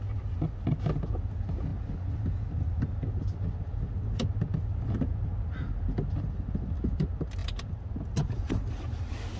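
Scattered small plastic clicks and taps as a fuse is worked loose and pulled out of a car's interior fuse box. Underneath runs a steady low hum.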